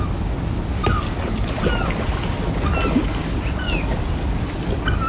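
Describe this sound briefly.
Outdoor lakeshore ambience: a steady low rush of wind and water, with frequent short, bird-like chirps throughout.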